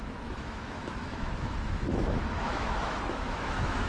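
Outdoor street ambience: wind buffeting the microphone with a low rumble that swells into a louder gust about two seconds in, over light road traffic.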